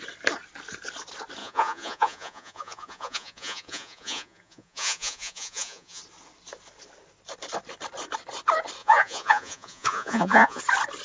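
Dried masking fluid being rubbed off a black-acrylic-painted colouring-book page, rapid scratchy rubbing strokes with a brief pause about four seconds in.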